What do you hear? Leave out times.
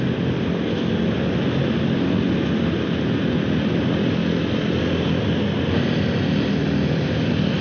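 Motorcycle engine running steadily while riding, picked up close by the rider's helmet mic together with the road and wind noise, with other motorcycles nearby.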